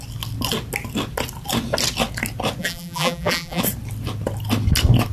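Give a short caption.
Close-up chewing and crunching of crispy fried food, a breaded jalapeño cheese bite and crinkle-cut fries.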